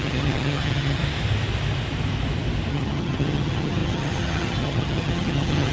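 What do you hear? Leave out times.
Street traffic: cars and motorcycles running past on the road in a steady rumble.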